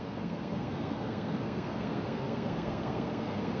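Steady, even hiss of room background noise, with no distinct events.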